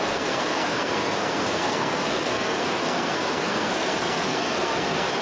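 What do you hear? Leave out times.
Steady rushing outdoor noise, like running water.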